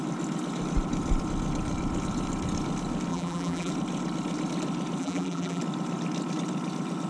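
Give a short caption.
Honda outboard motor running steadily at low speed, an even drone with a constant hum.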